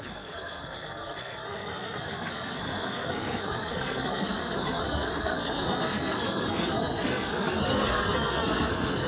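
Steady rushing of fast-flowing floodwater, growing gradually louder.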